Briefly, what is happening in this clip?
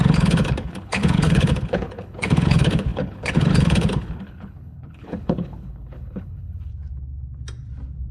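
The small engine of a 1992 Arctic Cat Kitty Cat being pull-started, after a carburettor float adjustment.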